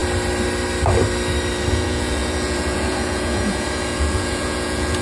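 A single sharp plastic click about a second in as the clear lid is set onto the milk frother's jug, over a steady low background hum.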